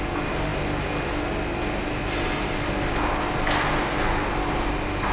passage ambience, short walk
(SD702, DPA4060)
Prague-Prague, Czech Republic, 4 October 2012